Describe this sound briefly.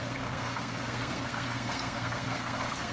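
Battered chicken drumsticks deep-frying in hot oil in a pan: a steady sizzling and bubbling. A few light clicks come through as tongs turn the pieces.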